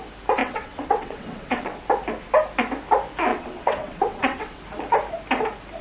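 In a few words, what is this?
puppies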